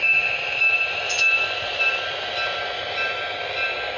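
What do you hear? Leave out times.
HO scale model train running.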